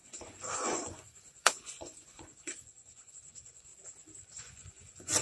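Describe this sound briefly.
Spatula scraping through thick tomato-and-egg chutney in a kadai, with a few sharp knocks of the spatula against the pan and two short scrapes.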